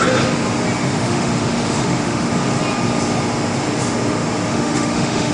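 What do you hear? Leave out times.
MTR M-Train electric multiple unit heard from inside the carriage.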